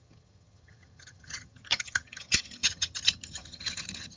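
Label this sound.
rotary tool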